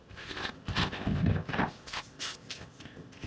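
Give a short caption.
Trading cards and booster-pack foil being handled: a string of irregular soft clicks, rustles and crinkles.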